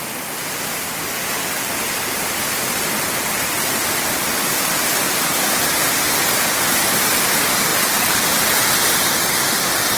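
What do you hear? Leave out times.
Rushing water of river rapids, a steady loud hiss broken by sudden cuts a few times.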